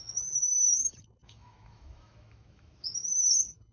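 Baby macaque giving two long, shrill calls, each held high and then sweeping sharply up in pitch at its end, the second starting about a second and a half after the first ends.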